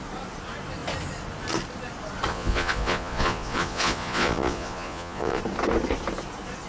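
A quick run of short clicks and knocks, the plastic and metal casing of an all-in-one PC being handled and turned over on a desk.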